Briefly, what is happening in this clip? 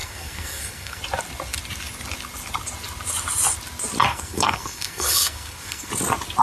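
French Bulldog puppy gnawing and chewing a pig trotter, with irregular crunching bites, some much louder than others.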